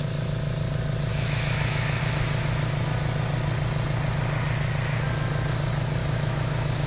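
Small airbrush compressor running with a steady low hum, under the hiss of an airbrush spraying paint. The compressor stops shortly before the end.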